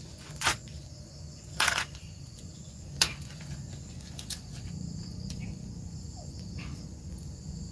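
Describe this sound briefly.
Steady high-pitched insect chorus, with scattered sharp cracks and crunches.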